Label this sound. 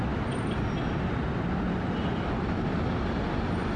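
traffic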